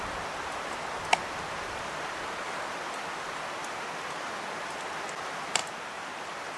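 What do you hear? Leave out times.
Steady hiss of woodland background noise, with two sharp clicks.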